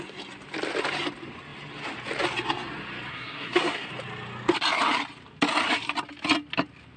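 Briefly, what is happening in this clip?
Wet concrete being tipped from a metal pan into a wooden column form: gritty scraping and sliding of the mix, with clinks and knocks of the pan against the boards. A steady low hum runs underneath.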